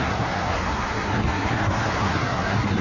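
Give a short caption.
Highway traffic passing at speed, a steady rushing noise of tyres and engines, with wind buffeting the phone's microphone in uneven low gusts.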